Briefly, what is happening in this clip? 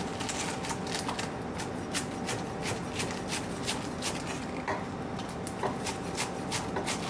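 Cabbage leaves rustling as they are pulled apart by hand.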